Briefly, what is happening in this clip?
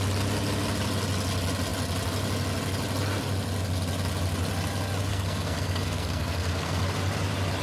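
V8 engines of 1960s super stock drag-racing Dodges running at low speed as the cars pull slowly away, a steady low engine note.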